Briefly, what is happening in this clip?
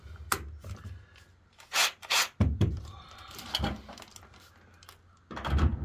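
Knocks, clicks and rattles of a metal electrical box and screws being handled and fitted against a corrugated steel container wall.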